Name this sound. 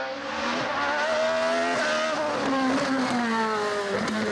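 race car engine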